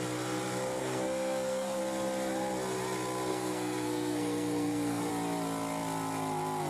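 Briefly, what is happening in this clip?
GMC pickup truck's engine at full throttle under heavy load, pulling a weight-transfer sled.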